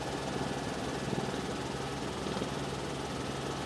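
Steady drone of an aircraft engine in flight, even and unbroken.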